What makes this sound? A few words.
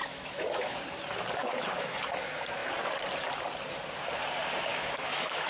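water splashing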